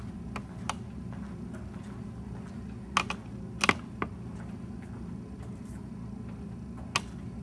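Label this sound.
clicks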